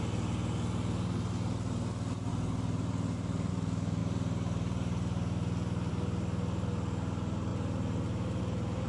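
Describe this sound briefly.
Petrol engine of a tracked remote-control slope mower running steadily as the mower cuts through tall grass.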